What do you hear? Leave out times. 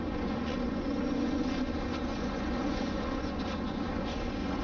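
KTM EXC-F 250's single-cylinder four-stroke engine running hard while being ridden, its revs rising and falling repeatedly with the throttle.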